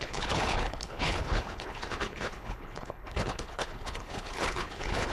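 Clear plastic packaging bag crinkling and rustling in the hands as a wagon wheel is pulled out of its wrapping: irregular crackles with a few louder rustles.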